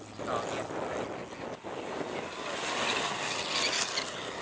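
Vintage racing cars' engines under hard acceleration on a hill climb: a 1937 Lagonda LG45 pulling away, then a 1935 Railton Light Sports coming up loudly and passing close, loudest about three to four seconds in.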